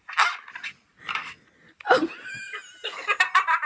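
A dog barking and yelping in several short bursts, ending in a quick run of yips, heard through a phone's speaker.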